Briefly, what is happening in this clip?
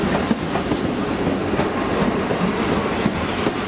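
A long GWR Hitachi Intercity Express Train rumbling slowly past along the platform, wheels clattering on the track.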